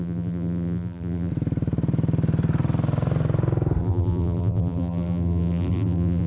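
Small single-cylinder engines of a children's dirt bike and mini bike running as the bikes ride up close, getting louder about two seconds in.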